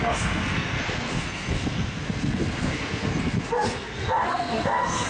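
A German shepherd dog gives short high yips and whines, starting about three and a half seconds in.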